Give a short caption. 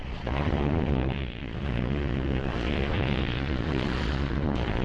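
Wakeboard planing across the water, its spray hissing and splashing, with heavy wind buffeting the action camera's microphone.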